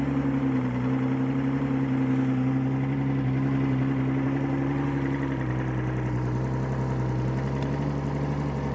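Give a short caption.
2000 Evinrude 225 FICHT V6 two-stroke outboard idling steadily, its engine speed wavering slightly up and down.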